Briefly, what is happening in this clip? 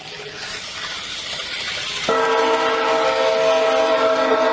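Recorded train sound played back through a portable stereo speaker by an ISD1820 sound-recorder module, triggered by a reed switch as the model train passes. A rushing noise grows louder.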